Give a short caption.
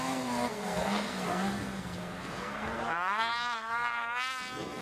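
Snowmobile engines running hard in three separate passes, the pitch wavering, rising and falling with each.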